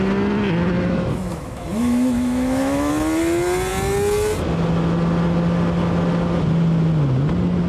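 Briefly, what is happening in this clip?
Motorcycle engines heard from on board while riding. The pitch climbs under acceleration and drops in steps at each gear change, with wind hiss in some stretches.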